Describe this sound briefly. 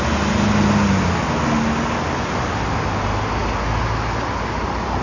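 Road traffic with a vehicle passing.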